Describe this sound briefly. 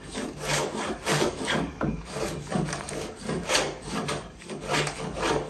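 Carriage plane (a hand plane) shaving wood off a timber's tenon cheek to bring it flat: a quick series of short rasping strokes with brief pauses between them.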